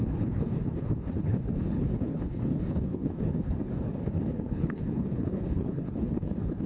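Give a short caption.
Wind rushing over the microphone of a camera riding along on a road bike at speed: a loud, steady low rumble without a break.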